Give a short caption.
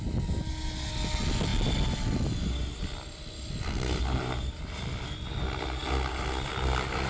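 Electric Align T-Rex 700 DFC RC helicopter in aerobatic flight: its main rotor blades and motor whine steadily.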